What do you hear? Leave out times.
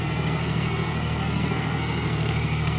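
John Deere 5045D tractor's three-cylinder diesel engine running steadily under load while it drives a rotavator through wet mud for puddling.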